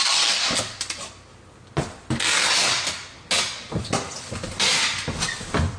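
Packing tape being pulled off a handheld tape gun and run along the seams of a cardboard box: several long rasping stretches of tape unrolling, with sharp clicks and taps between them.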